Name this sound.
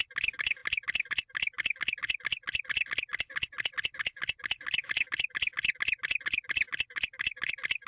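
insect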